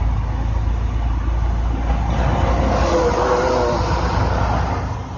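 Semi-truck's diesel engine and tyres on a wet road heard from inside the cab: a steady low drone with road hiss.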